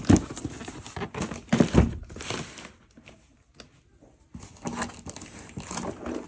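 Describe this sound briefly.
Cardboard shipping boxes being handled: scraping and rustling of cardboard with sharp knocks as the boxes are shifted and set down. It comes in bursts with short pauses between.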